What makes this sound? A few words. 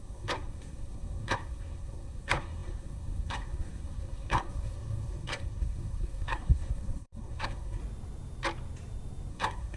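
clock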